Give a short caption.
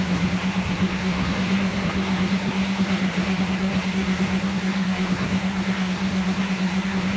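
Motorboat engine running steadily at speed while towing.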